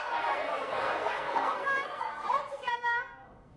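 A group of children's voices chattering and exclaiming over one another, excited and high-pitched. About two and a half seconds in, one voice holds a short note, and then the group falls quieter.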